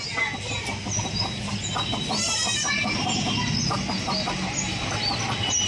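Desi hens clucking over scattered grain, with small high peeps from chicks and one louder call about two and a half seconds in.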